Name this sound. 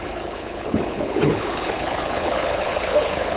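car engine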